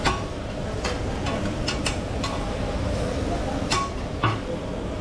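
Chicken and vegetables sizzling on a hot teppanyaki griddle while metal tongs and a spatula scrape and stir across the steel, with several sharp clinks of metal on the griddle.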